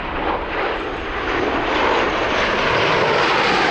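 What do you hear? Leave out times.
F-16 Fighting Falcon jet engines flying by in several passes.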